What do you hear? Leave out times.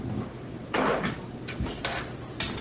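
Casino chips clicking against each other as a hand picks up and sets down a stack: a scattering of short, sharp clacks.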